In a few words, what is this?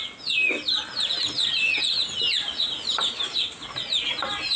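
wire brush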